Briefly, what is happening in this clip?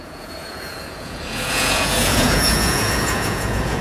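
QR National diesel locomotive LDP002, running light with VL362, approaching, its engine and wheel noise steadily growing louder.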